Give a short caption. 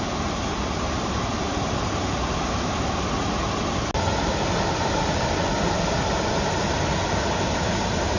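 Rushing water of a waterfall and its whitewater rapids: a steady, loud hiss, shifting abruptly in tone a few times.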